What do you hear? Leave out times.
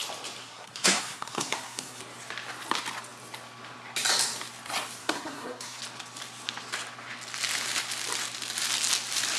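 Scattered household handling sounds: short knocks and clatters.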